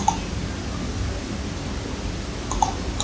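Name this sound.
computer mouse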